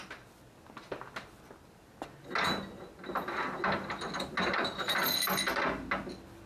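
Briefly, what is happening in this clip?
Metal clanking and rattling from a coil spring compressor being worked loose and drawn out through the shock tower by hand.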